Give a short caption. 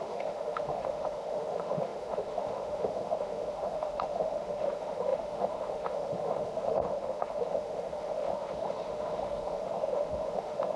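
Flowing stream water heard from underwater, a steady muffled murmur with scattered faint clicks.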